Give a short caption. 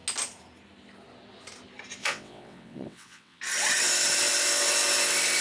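Bandsaw running and cutting through a wooden block.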